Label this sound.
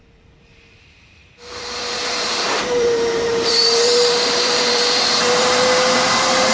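electric motor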